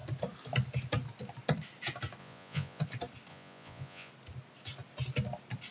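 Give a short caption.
Typing on a computer keyboard.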